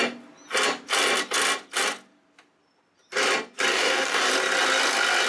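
Cordless impact driver running a bolt in: about seven short trigger bursts, then one longer steady run from a little past three and a half seconds in.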